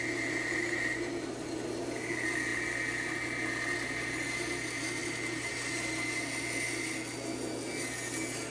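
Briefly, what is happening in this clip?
Band saw with a narrow 3/16-inch blade running and cutting through spalted wood.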